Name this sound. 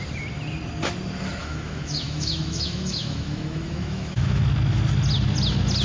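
bird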